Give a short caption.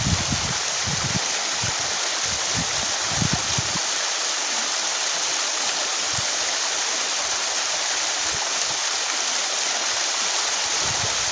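Small waterfall cascading over rock: a steady rush of falling water.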